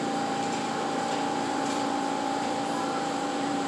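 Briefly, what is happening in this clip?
Subway train standing at a station with its doors open, its onboard equipment giving a steady hum with two held tones, one low and one higher. Faint passenger voices in the background.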